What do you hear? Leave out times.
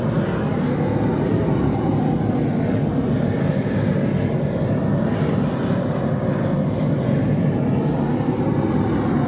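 A small handheld propane roofing torch burning with a steady rushing noise as its flame heats torch-down roofing membrane to melt it and stick a lifted flap back down.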